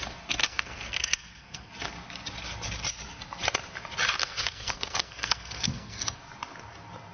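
Small paper fragment packet being folded and creased by gloved fingers: irregular rustling and crisp crackles of the paper.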